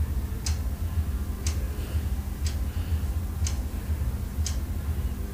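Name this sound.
ticking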